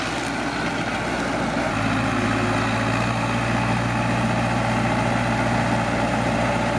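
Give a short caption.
Zetor 7711 tractor's four-cylinder diesel engine running steadily under load, driving a rear-mounted grass mower.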